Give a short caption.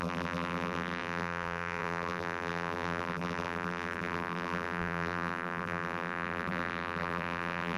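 Small helicopter flying overhead, its engine and rotor making a steady, even noise.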